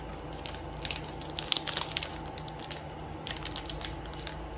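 Pokémon trading cards and a foil booster pack being handled, with light crinkling and clicks in clusters about a second in and again past three and a half seconds, over a low steady hum.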